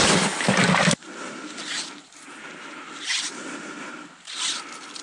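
Loud rustling and scraping of spruce branches brushing past clothing and the camera, cutting off abruptly about a second in, then a slow run of crunching footsteps in snow.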